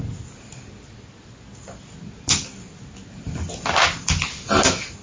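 Small, irregular clicks and taps of a diamond painting drill pen setting resin drills onto the sticky canvas. There is one sharp click about two seconds in, then a quicker run of taps and light rustling over the last couple of seconds.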